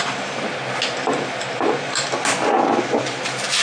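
A plate and a small seasoning bottle being handled on a kitchen counter: a series of short knocks and clinks, with a brief noisy rasp near the end.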